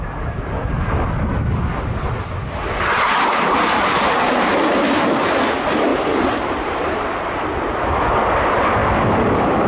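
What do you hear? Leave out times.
Boeing F/A-18C Hornet fighter jet flying overhead, its twin F404 turbofan engines making a loud, continuous jet roar. The noise swells and fades in waves as the aircraft manoeuvres.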